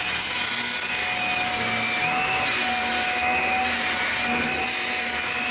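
Shark Rocket Professional stick vacuum running while pushed over carpet: a steady motor whine with a high, even tone over the rush of air.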